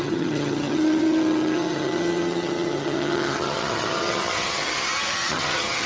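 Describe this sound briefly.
Ducati Panigale V4 SP2's V4 engine through an Akrapovic slip-on exhaust, ridden under hard throttle. The engine note climbs with the revs and drops sharply at each gear change, several times over.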